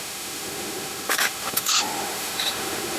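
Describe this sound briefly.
Camera shutter firing.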